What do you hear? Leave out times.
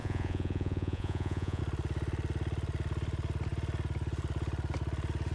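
Dirt bike engine running at a steady pitch.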